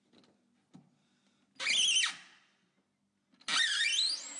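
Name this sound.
cordless drill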